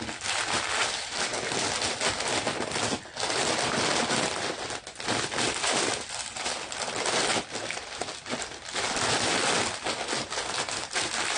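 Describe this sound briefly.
Small plastic bags of diamond painting drills crinkling and rustling as they are handled and sorted, in irregular handfuls with short pauses.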